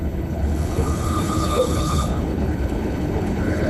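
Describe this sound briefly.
Vintage farm machinery running with a loud, steady, rattling din.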